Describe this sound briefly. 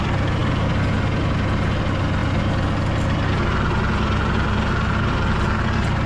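Tractor engine running steadily at a constant speed.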